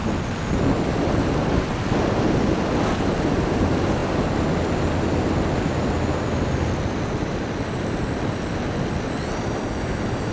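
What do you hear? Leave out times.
Onboard sound of a radio-controlled Transall C-160 scale model in flight: heavy wind rush on the wing-mounted camera's microphone, with a high motor and propeller whine that steps in pitch a few times.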